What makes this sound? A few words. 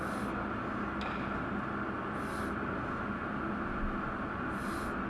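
background noise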